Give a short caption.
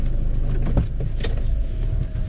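Camper van's engine idling steadily, heard from inside the cab.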